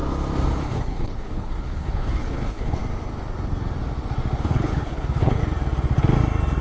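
Bajaj Dominar 400's single-cylinder engine running as the motorcycle cruises, heard from the rider's seat, with a steady rush of road and wind noise. The engine's pulsing grows more pronounced about four and a half seconds in.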